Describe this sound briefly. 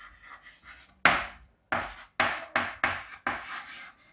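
Handwriting.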